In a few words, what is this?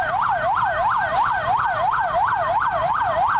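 siren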